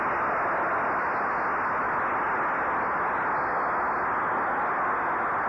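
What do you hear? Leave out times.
Audience applauding steadily, on an old muffled recording with little treble.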